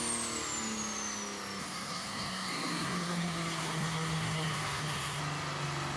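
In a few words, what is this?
diesel truck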